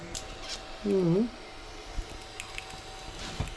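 TIG welding arc on a steel electric-motor housing: a steady thin hum over a hiss, with scattered small crackles.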